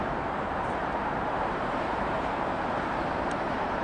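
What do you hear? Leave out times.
Steady outdoor background roar that neither rises nor falls.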